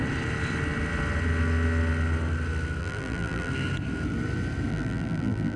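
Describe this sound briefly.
Paratrike's paramotor engine and propeller running steadily in flight, a strong low drone with wind rushing over the camera mounted on the trike.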